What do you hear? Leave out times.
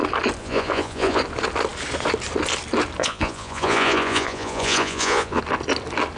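Close-miked biting and chewing of a Chick-fil-A Spicy Deluxe fried chicken sandwich: crunching of the crispy breaded fillet, with dense, irregular crackles that start suddenly with the first bite and go on throughout.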